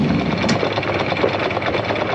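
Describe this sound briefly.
Boat engine running steadily with a fast, even clatter.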